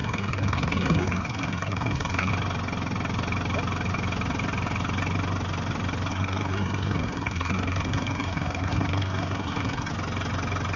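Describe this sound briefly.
Kubota MU4501 tractor's four-cylinder diesel engine running steadily while the tractor pulls a seed drill across the field.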